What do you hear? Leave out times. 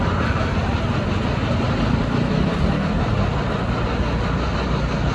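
Union Pacific excursion train behind steam locomotive Big Boy 4014 rolling past.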